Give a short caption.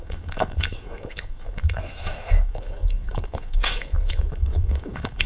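Close-miked chewing and mouth sounds of someone eating fufu with okra-ogbono soup, cow skin and mackerel by hand: irregular small clicks and chewing.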